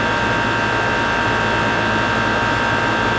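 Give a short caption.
Heat pump running steadily in heating mode: a constant low hum with several unchanging high tones above it.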